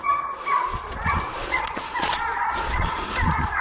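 A pack of deer hounds baying and yelping together, many wavering calls overlapping as they run a deer through the woods. Low rumbles on the microphone come in about a second in.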